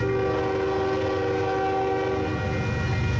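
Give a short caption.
Freight diesel locomotive horn sounding the grade-crossing signal as the train approaches: two long blasts, a short one.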